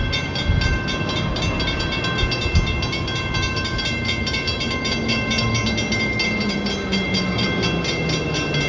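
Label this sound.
train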